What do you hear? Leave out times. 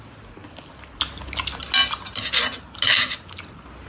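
Eating sounds: chewing.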